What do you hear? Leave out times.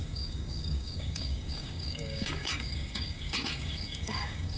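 Crickets chirping in a steady, evenly pulsing chorus, with a few brief sharp clicks.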